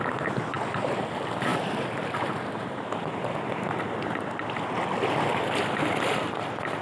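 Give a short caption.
Sea water washing and splashing around a wading angler in choppy shallows, with wind on the microphone; many short, sharp ticks and splashes sound through it.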